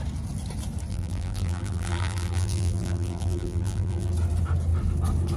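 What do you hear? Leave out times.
Dog panting close by, with scattered crunches of paws on gravel.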